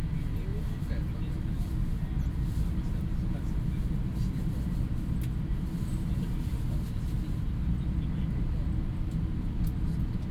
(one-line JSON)
{"title": "inside shinkhansen train", "date": "2010-07-19 18:32:00", "description": "inside the shinkhansen train - coming from tokio - direction takasaki - recorded at and for the world listening day sunday the 18th of july2010\ninternational city scapes - social ambiences and topographic field recordings", "latitude": "36.30", "longitude": "139.02", "altitude": "90", "timezone": "Europe/Berlin"}